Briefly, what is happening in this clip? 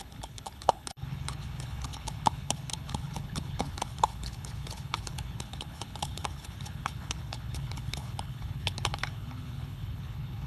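Quick, irregular clicks and taps of utensils and food being handled during food preparation, hard objects knocking against a cup and a board, over a steady low hum.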